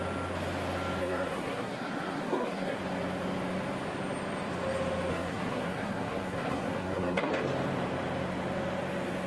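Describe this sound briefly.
CAT 345C hydraulic excavator's diesel engine running steadily as it digs and loads dirt into a dump truck, with a few short knocks.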